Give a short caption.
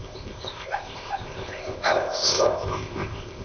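Pit bulls barking in short, separate bursts.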